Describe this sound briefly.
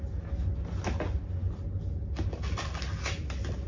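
Packaging being handled and searched through: scattered light clicks, taps and rustles of the box's inserts and compartments being moved about, over a steady low hum.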